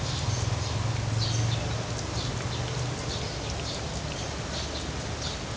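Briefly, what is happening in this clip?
Outdoor rural ambience: short, repeated bird chirps over a steady high-pitched whine.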